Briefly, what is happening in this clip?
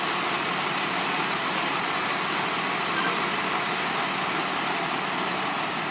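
Emergency vehicles idling in the rain: a steady hiss of rain on wet pavement over a low engine hum.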